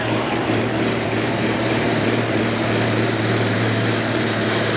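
Green John Deere farm-stock pulling tractor's diesel engine running flat out under load as it drags a weight-transfer sled, a loud steady drone that holds one pitch.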